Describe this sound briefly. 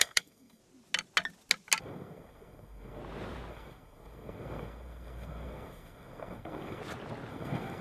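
A plastic tarp rustling and crinkling as it is dragged back off a pile of lumber.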